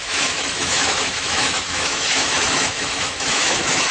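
Clear plastic wrapping crinkling and rustling as metal garment-rack parts are pulled out of it by hand.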